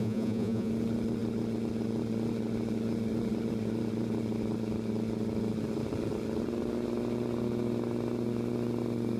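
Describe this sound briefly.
Homemade R/C tricopter's motors and propellers buzzing steadily in flight, heard from on board.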